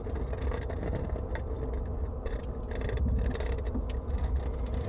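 A steady low mechanical hum, with faint scratching and small taps of a felt-tip marker being drawn along the wires of a metal cooling rack around a cardboard template.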